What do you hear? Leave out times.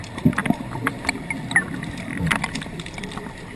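A diver breathing out underwater.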